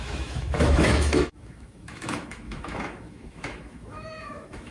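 A cat scrabbling on a wooden ballet barre, the cloth draped over it rustling, loudest about a second in and cutting off suddenly. A few seconds later comes a single short meow.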